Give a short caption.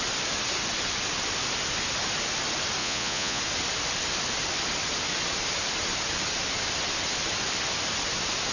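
Steady static hiss, brightest at the top and unchanging throughout, with no other sound heard through it.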